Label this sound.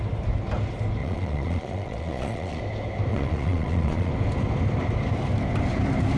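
diesel locomotive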